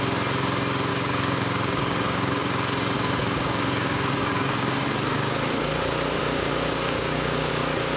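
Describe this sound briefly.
Single-cylinder GX160-clone engine on a rototiller running steadily without load, no longer surging or hunting now that its pilot jet has been opened up to cure a lean surge. It sounds a lot smoother.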